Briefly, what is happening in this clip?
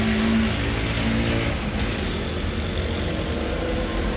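Steady hum of a car with its engine running, heard inside the cabin.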